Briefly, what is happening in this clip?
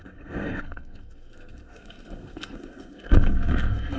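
Water rushing and sloshing over an underwater camera housing, an uneven low rumble that rises and falls.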